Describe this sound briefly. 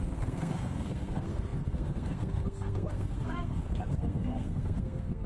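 Motorcycle engine of a tricycle (motorcycle with sidecar) running steadily as it is driven, with people's voices over it.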